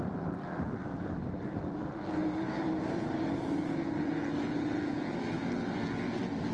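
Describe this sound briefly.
A pack of motocross bikes racing on beach sand: many engines blend into one continuous drone. Its pitch rises and falls as riders open and close the throttle.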